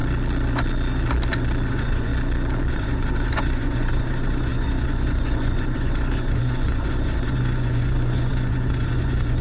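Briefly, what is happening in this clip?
Metal lathe running steadily under power, its electric motor and drive giving a constant low hum.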